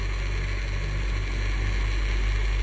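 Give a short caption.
A low, steady hum that slowly grows louder.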